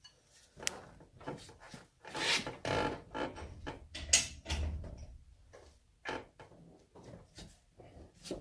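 Irregular metallic clicks, clunks and scraping as a hand works at the engine mount of an engine being lowered into a car's engine bay, with a sharp click about four seconds in and a knock near the end.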